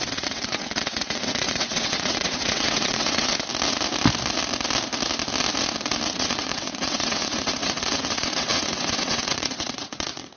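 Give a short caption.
Firework fountains hissing and crackling steadily as they spray sparks, with a couple of single louder pops.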